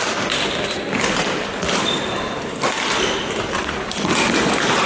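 Badminton rally: a shuttlecock struck back and forth by rackets, several sharp smacks about a second apart, echoing in a large sports hall over the murmur of play on neighbouring courts.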